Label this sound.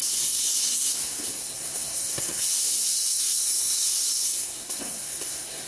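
compressed air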